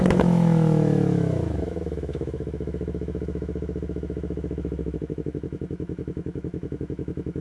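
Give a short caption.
2020 Yamaha MT-25's 250cc parallel-twin engine through an R9 full exhaust system, revving up and falling back several times under riding load.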